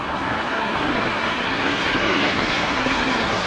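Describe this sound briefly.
Airbus A380's four jet engines at takeoff thrust.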